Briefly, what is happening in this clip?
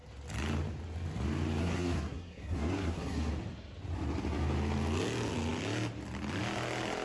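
Monster truck engine revving hard again and again. Each burst climbs and falls in pitch.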